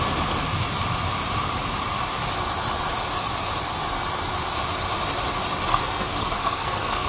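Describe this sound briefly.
Motorcycle engine running steadily at cruising speed, mixed with the rush of wind over the microphone.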